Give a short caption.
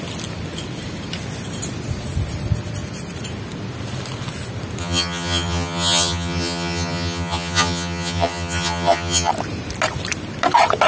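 A masher and spoon working a thick eggplant mash in an aluminium pot: sparse soft squelches, taps and scrapes against the pot.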